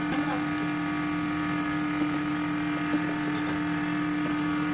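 A steady mechanical hum at one constant pitch, like a running motor.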